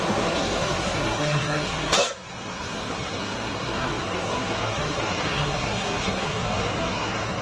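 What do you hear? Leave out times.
Truck engine and road noise heard inside the cab while driving slowly in heavy traffic on a wet road, with vehicle horns honking.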